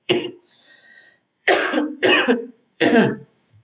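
A person coughing: one short cough just after the start, then three louder coughs in a row about half a second apart.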